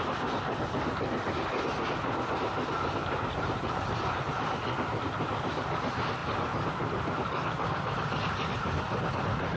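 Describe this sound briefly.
Steam locomotive working hard as it hauls a passenger train, its fast, even exhaust beats running over the rumble of the coaches on the rails.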